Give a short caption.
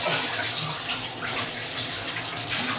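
Kitchen tap running hard, water splashing into a sink.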